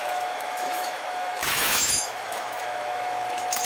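Steel chain links clinking and rattling as a length of chain is handled, with a half-second rush of noise about one and a half seconds in and sharp clinks near the end. A steady high-pitched hum runs underneath.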